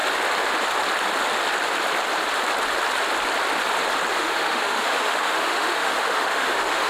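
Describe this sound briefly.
Fast, shallow mountain river rushing over stones: a steady, even rush of water.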